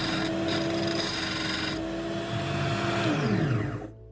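Parkside PBSG 95 D5 drill bit sharpener running with a steady motor hum while a steel HSS drill bit is ground against its stone for about two seconds, adding a harsh grinding hiss. The motor is then switched off and its pitch falls as it spins down, fading out just over three and a half seconds in.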